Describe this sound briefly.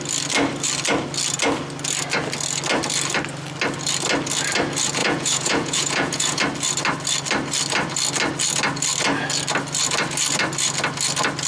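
Hand ratchet wrench clicking as it backs out a stubborn suspension bolt soaked with penetrating oil.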